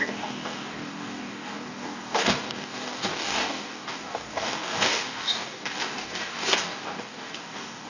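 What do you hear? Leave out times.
A dog searching through a pile of old tyres and junk, with irregular knocks and rustling clatters as it bumps and climbs over them.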